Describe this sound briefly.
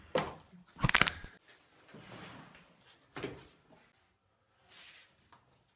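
Scattered thuds and knocks from a struggle on a staircase.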